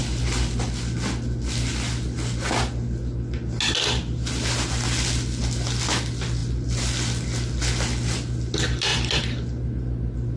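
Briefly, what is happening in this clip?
Scissors cutting through a tape-wrapped bundle, with many small snips and clicks of the blades and the tape.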